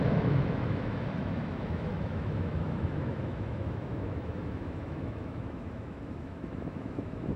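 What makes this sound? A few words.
jet aircraft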